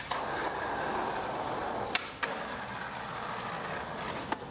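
Skateboard on concrete ledges: a steady rough rolling and grinding noise broken by sharp clacks of the board popping and landing, three pairs of them.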